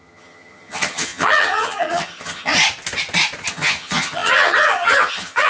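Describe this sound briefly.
A Pomeranian barking over and over in quick runs of barks, with a few short pauses between the runs.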